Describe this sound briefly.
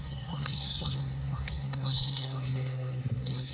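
White-breasted waterhen calls.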